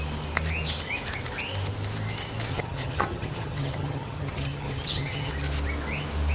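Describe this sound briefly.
Birds chirping with many short, repeated calls over a low, uneven rumble, with soft brushing and a few light clicks as grease is worked onto a threaded steel shaft and a gear is fitted.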